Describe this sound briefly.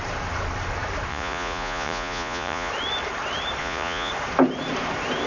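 River water running steadily.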